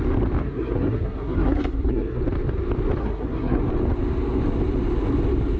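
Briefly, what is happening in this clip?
Wind rushing over the microphone of a camera carried on a racing bicycle at speed: a loud, steady noise that is mostly low-pitched, with no pauses.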